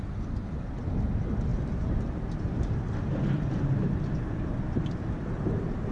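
Wind buffeting the camera microphone, a steady rough rumble with no engine tone in it. A short clatter sounds near the end.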